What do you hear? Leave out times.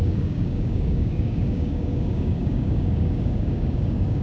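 Steady airliner cabin noise on the approach to landing: jet engines and rushing air heard from a window seat, heaviest in the low end, with a faint steady hum.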